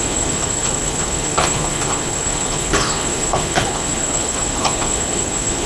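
Light, irregular metallic clicks and ticks of a lock pick working the pins of a five-pin euro cylinder, with a few quick clicks together about two and a half seconds in. A steady faint high whine and hum run underneath.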